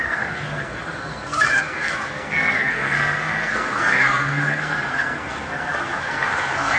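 A flock of birds calling from the trees, many overlapping calls gliding up and down, growing denser and louder about one and a half seconds in; the birds are objecting to a magpie perched in their tree.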